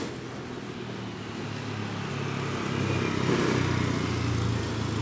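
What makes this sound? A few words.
motor vehicle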